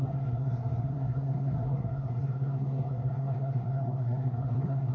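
Electric rack-railway railcar running downhill, heard from the driver's cab: a steady low electric drone from its drive, with a fainter steady whine above it.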